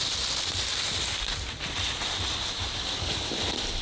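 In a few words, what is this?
footsteps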